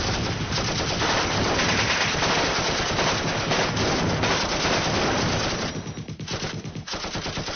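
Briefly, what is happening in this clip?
Loud, dense battle gunfire: rapid automatic fire with many shots overlapping.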